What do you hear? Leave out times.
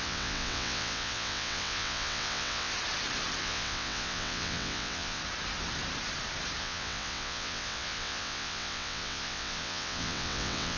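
Steady rain falling in a thunderstorm, with rolling thunder.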